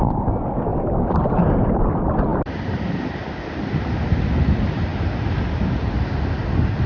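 Muffled rushing of turbulent water and bubbles around a GoPro held underwater in whitewater; a little under two and a half seconds in it cuts to the steady noise of surf breaking on a reef, heard from the beach.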